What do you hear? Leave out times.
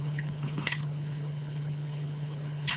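Sharp plastic clicks from a dinosaur-shaped lollipop toy, several times, over a steady low hum.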